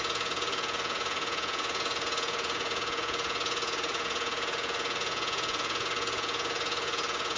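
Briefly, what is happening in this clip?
8mm film projector running: a steady, rapid mechanical clatter over a steady whine, unchanging throughout.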